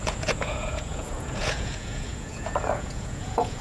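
A few light, separate taps and knocks from handling monstera cuttings and a small plant pot, the sharpest knock about three and a half seconds in.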